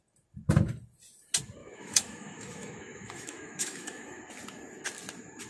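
Low thuds from a Mitsubishi Lancer's manual gear lever being moved into reverse, the louder one about half a second in. From under one and a half seconds in, a steady low rumble with scattered light clicks.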